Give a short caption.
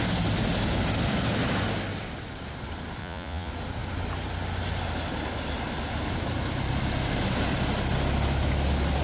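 Cars driving through deep floodwater one after another: engines running under the rush and splash of water pushed up by the wheels.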